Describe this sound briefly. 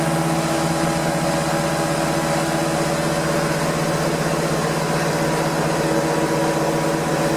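Prochem Performer 405 truck-mount carpet cleaner running: its Nissan A15 four-cylinder engine drives the Sutorbilt blower and Cat pump under load, with the pump at about 1,000 psi and about 15 inches of vacuum.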